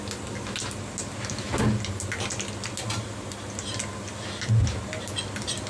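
Tadka crackling in hot oil in a kadhai: mustard seeds, cumin seeds, curry leaves and dried red chillies frying, with irregular small pops and sizzles.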